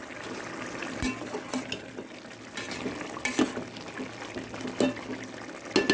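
Mutton gravy boiling in a metal pot, bubbling and popping steadily, with scattered sharper pops and a louder burst near the end.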